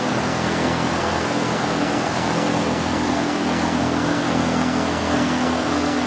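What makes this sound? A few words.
fan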